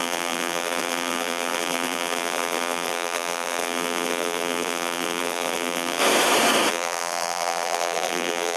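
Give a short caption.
Steady rushing noise of a Canadair CT-114 Tutor jet's J85 turbojet and slipstream, heard inside the cockpit.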